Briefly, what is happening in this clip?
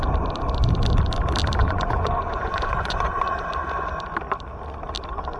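Riding noise from a bicycle-mounted action camera rolling over brick paving.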